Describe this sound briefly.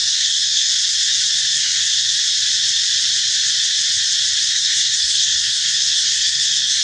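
Dense insect chorus: a loud, steady, high-pitched drone that holds unchanged throughout.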